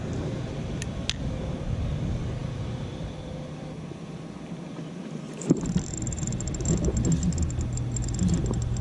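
Wind rumbling on a body-worn camera's microphone, with a sharp knock about five and a half seconds in. After the knock a spinning reel is cranked, giving a thin high whir with fine rapid ticks.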